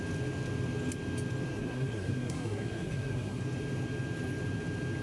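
Cabin drone of a twin-turboprop airliner's engines and propellers as it rolls out on the runway after landing: a steady low hum with a thin, steady high whine over it and a few faint rattles.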